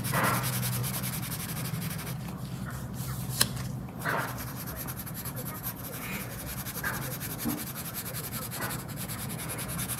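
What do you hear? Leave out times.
Colored pencil shading on paper: a faint, steady scratching rub of the lead across the sheet, with a few soft knocks along the way.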